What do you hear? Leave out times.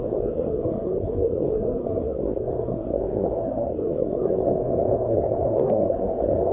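Wind over mountains.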